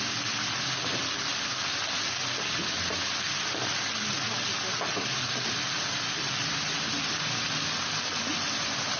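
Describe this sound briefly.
Pork belly frying in an aluminium wok: a steady sizzle throughout, with a few light clicks.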